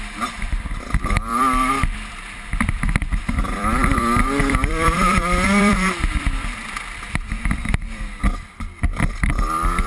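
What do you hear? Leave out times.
Off-road motorcycle engine under hard riding, its pitch climbing again and again in short pulls and falling back between them as the throttle is opened and closed. Wind buffeting and knocks from the rough track are heard on the microphone.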